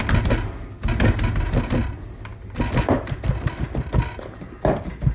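Moulding sand being filled into a wooden flask and packed down by hand and with a hand rammer: irregular thuds and rustling, with a sharp knock a little past the middle and the loudest one near the end.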